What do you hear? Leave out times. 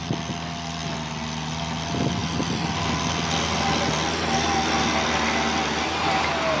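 Kubota farm tractor's diesel engine running steadily under load while pulling a disc plow through dry soil.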